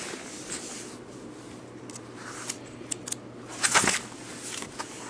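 Pages of a thick picture dictionary being flipped by hand: soft paper rustling and small clicks, with the loudest page flip about three and a half seconds in.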